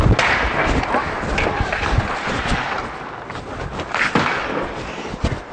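Ice hockey play around the goal, picked up by the goaltender's microphone: skates scraping the ice and sticks and puck clacking, with several heavy thuds, the loudest about a third of a second in.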